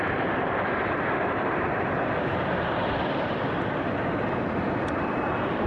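Steady rushing noise of a Boeing 727 jet airliner rolling down the runway after landing with its nose gear up, its nose resting on the tarmac.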